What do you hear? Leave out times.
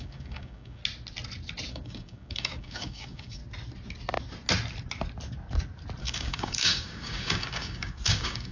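Irregular small clicks, taps and scrapes of a plastic pry tool and fingers working the ribbon-cable connectors and parts inside an opened laptop, with a few sharper clicks among them.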